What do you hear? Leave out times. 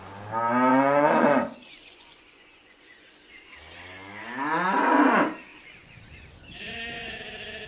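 Cattle mooing.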